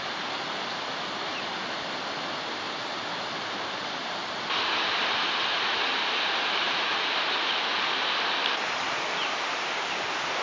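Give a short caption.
River rapids rushing steadily over rocks.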